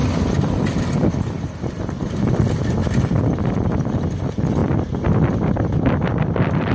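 Tractor-drawn seed drill working across a field: a low rumble with a steady clatter of knocks and rattles from the drill's discs and wheels. The tractor engine's hum fades out just after the start.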